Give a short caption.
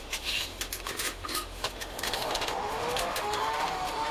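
Handheld power drill driving screws, its motor whine rising and falling in spurts as the trigger is worked, with short clicks and knocks throughout.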